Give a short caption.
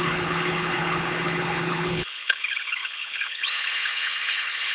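Electric motors running.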